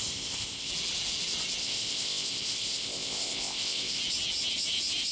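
Cicadas buzzing in a loud, high-pitched chorus, which turns into a pulsing call of about five beats a second from about four seconds in.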